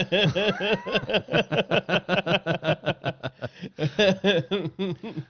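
Two men laughing together in quick, repeated chuckles that fade near the end.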